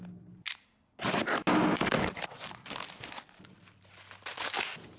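Cardboard shipping box being opened and a part unwrapped from its white packing wrap: a loud rip about a second in, then crinkling and rustling of the wrap with a few sharp clicks.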